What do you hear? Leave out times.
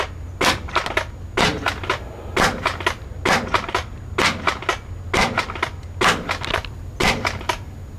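Airsoft gun firing BBs at a riot shield.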